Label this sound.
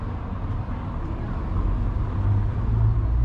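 vehicle engine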